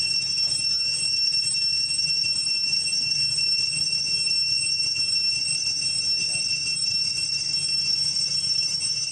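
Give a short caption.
Insects, most likely cicadas, droning in a steady high-pitched whine that holds unchanged throughout, over a low rumbling hum.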